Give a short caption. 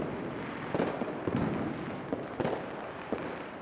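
Fireworks and firecrackers going off all around in a dense, irregular barrage of bangs and crackles.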